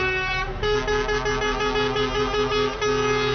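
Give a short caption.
Convoy trucks sounding their air horns as they pass: several held horn tones overlap over the rumble of truck engines.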